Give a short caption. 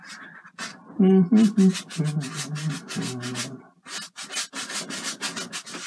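A one-inch brush scrubbing across a canvas in quick repeated strokes, blending wet oil paint.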